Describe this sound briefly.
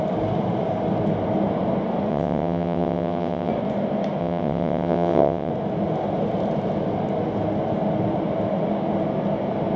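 A steady background hum, with a few short clinks and scrapes as metal tongs and a wooden spatula work shrimp and spaghetti off an electric griddle onto ceramic plates.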